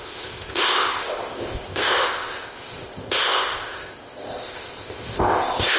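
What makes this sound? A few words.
breathing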